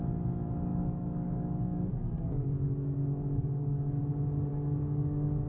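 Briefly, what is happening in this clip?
Toyota GR Yaris's turbocharged 1.6-litre three-cylinder engine with an aftermarket Aulitzky exhaust, heard from inside the cabin under hard driving.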